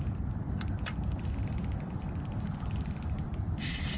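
Fishing reel ticking in a fast run of faint clicks while a hooked bass is played on a bent rod, with a brief louder hiss near the end.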